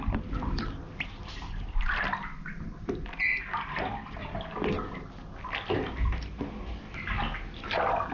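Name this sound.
water splashing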